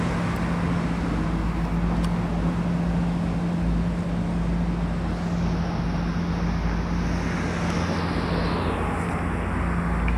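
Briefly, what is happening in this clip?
Steady city traffic noise over a constant low hum.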